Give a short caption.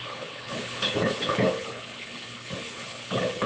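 Chopped bacon, onion, bell pepper and garlic sizzling as they fry in an aluminium pot, while a wooden spoon stirs them, scraping and knocking against the pot in short irregular strokes.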